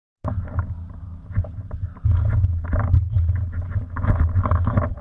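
Muffled low rumble and knocking from an action camera in its housing on a paintball marker, jostled as the player walks, with scattered sharp clicks and taps. The sound cuts in suddenly about half a second in.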